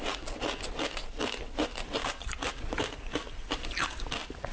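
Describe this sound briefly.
Dense reshaped purple ice coated in milk powder being bitten and chewed.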